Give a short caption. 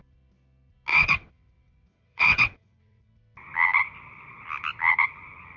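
A frog croaking.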